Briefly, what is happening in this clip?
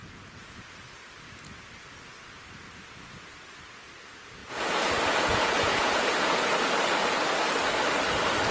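Shallow rocky mountain stream rushing over stones, a loud steady wash of water.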